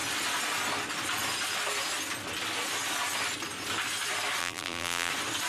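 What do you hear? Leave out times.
Old concrete mixer tumbling freshly forged steel holdfasts in a drum full of scrap iron.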